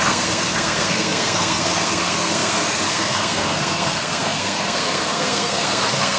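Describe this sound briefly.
Air-fed paint spray gun hissing steadily over the low, even hum of a running motor.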